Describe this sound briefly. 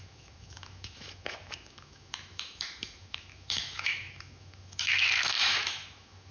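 Small clicks and taps of small plastic containers and a glass nail polish bottle being handled and opened over a glass dish.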